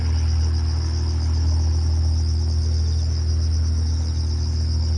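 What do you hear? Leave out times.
Insects chirring in a steady, fast-pulsing high trill over a steady low hum.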